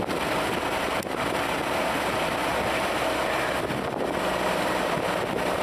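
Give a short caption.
Slurry being pumped from one tanker to another through an overhead filling pipe, with the tractor engine running.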